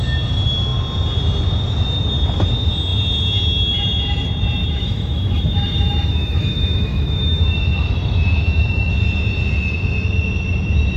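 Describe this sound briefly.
Cars of an intermodal freight train rolling past with a steady low noise, and high wheel squeal coming and going.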